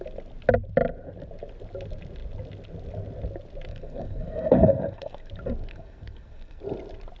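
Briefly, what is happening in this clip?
Underwater water noise heard through a GoPro's waterproof housing: a dull, muffled wash and gurgle, with several louder whooshes of water movement.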